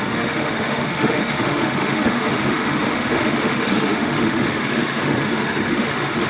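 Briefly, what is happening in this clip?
Tractor engine idling steadily, with an even, unchanging run.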